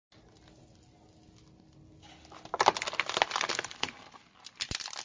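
Car tyre rolling over and crushing a plastic plate of water beads: a loud burst of cracking and crunching about three seconds in, then a second, shorter burst with a sharp snap about five seconds in.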